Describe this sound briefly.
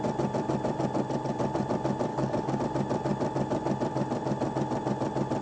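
Brother M280D embroidery machine stitching out the next section of an embroidery design.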